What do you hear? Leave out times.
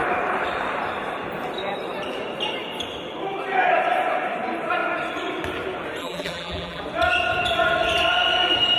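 Handball bouncing on a wooden court in a large, echoing sports hall during play.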